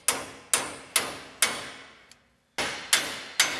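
Hammer blows on metal driving the original kingpin lock into a 1932 Ford BB's front axle. A steady run of sharp strikes about two a second, each one ringing briefly, with a short pause about halfway through.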